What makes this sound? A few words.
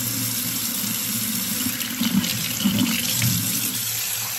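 water tap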